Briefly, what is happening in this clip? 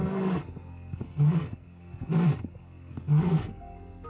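Lion roaring.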